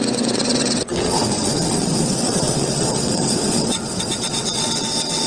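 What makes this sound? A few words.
belt sander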